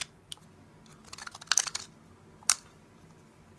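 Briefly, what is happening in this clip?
3D-printed PLA ratchet wrench being worked back and forth on a metal socket: scattered sharp plastic clicks, and four short bursts of rapid ratchet clicking. The ratcheting is imperfect, which the maker puts down to a captive pawl that may have cracked.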